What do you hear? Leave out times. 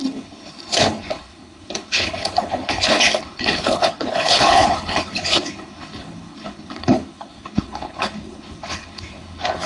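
Clear plastic packaging being handled and opened.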